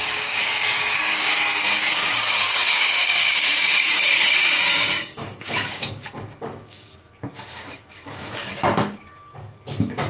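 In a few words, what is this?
circular saw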